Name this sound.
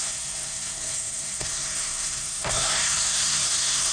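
electric screwdriver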